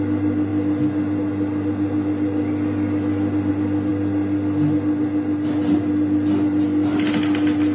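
Juki industrial sewing machine: its motor hums steadily, then it starts stitching with a couple of short bursts about six seconds in and a fast, even run of needle strokes near the end.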